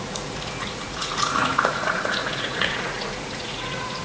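Hot water being poured into a drinking glass: a liquid trickle with a few light clinks.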